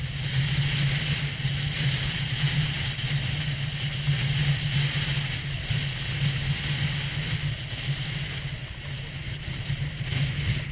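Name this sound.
car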